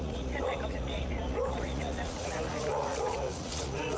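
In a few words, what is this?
dog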